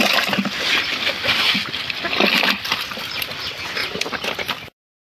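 Live fish flapping in a plastic drum, a run of wet slaps and knocks with a louder flurry about two seconds in. The sound cuts off abruptly near the end.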